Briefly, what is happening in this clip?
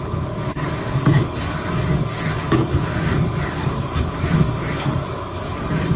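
1095 carbon-steel pocketknife blade stroked over and over across a Shapton Glass whetstone, a steady run of short rasping strokes.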